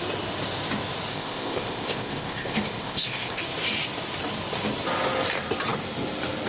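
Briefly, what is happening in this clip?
Automated laserdisc-handling production machinery running: a steady hiss with scattered short clicks and brief high hisses from the mechanisms as discs are moved.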